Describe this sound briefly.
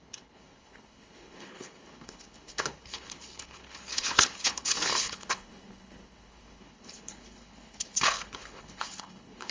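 Thin plastic packaging bags crinkling and rustling in irregular bursts as they are handled, along with paper booklets being leafed and shuffled.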